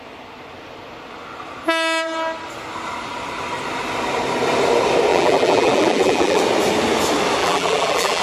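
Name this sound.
passenger train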